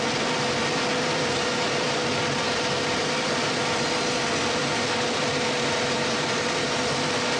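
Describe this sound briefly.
Vegetable dicing line running: the cutting machines and their conveyor drives give a steady mechanical hum with one constant tone held over it.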